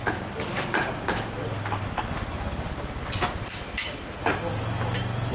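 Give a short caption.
A cleaver knocking against a thick wooden chopping block as fried pork is cut and scooped up, about seven sharp knocks in two short clusters, over a steady murmur of voices.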